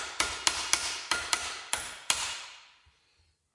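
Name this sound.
hammer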